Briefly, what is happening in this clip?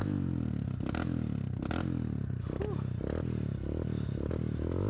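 Pit bike engine revving up and down again and again while churning through a mud hole, with scattered clattering knocks.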